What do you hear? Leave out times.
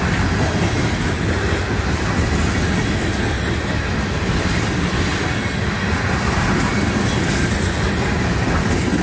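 Loaded freight cars of a trash train rolling past close by at steady speed: continuous wheel-on-rail noise, even in level, with clicks as the wheels cross rail joints and faint steel-wheel squeal.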